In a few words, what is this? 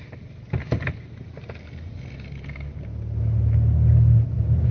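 car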